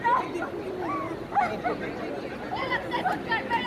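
Several people's voices giving short, sliding cries over background crowd chatter.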